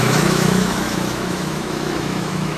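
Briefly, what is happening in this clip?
City street traffic.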